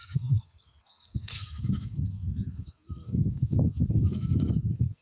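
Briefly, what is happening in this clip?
Goats bleating, about four quavering calls, over an irregular low rumble that is louder than the calls.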